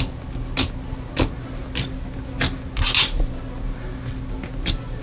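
Slime being pressed and stretched by hand, giving off irregular sticky clicks and pops, roughly one every half second to second, with a louder crackle a little past halfway.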